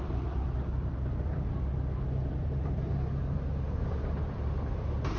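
Engine of a rice threshing machine running steadily with a low, even hum.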